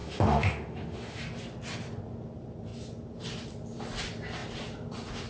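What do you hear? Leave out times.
A hand kneads chicken pieces in a thick, wet marinade in a plastic container, making soft wet squelches and small sticky clicks.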